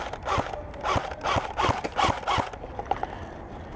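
Footsteps crunching through a thick layer of dry fallen leaves at a running pace, about seven quick steps, that stop about two-thirds of the way through.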